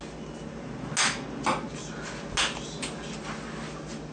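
Ping-pong ball bouncing on a hard surface: sharp clicks. The two loudest are about a second and a half apart, and each is followed about half a second later by a fainter bounce.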